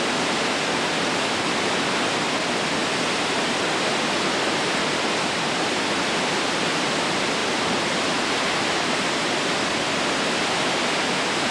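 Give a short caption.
Whitewater rapids of the Uruguay River rushing through a narrow rock strait: a loud, steady, unbroken rush of water.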